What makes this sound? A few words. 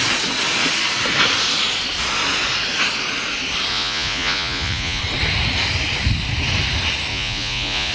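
steam locomotive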